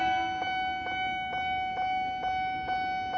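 Nippon Signal level-crossing warning bell ringing with the barrier down, a steady ringing tone struck about twice a second. It warns of an approaching train.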